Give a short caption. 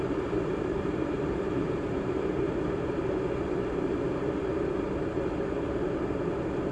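Electric water heater boiling water: a steady rumbling hiss.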